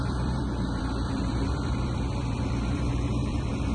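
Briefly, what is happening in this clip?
Diesel engines of heavy earthmoving machines running steadily.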